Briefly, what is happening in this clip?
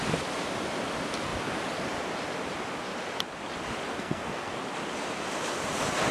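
Ocean surf breaking, a steady rushing noise with wind on the microphone.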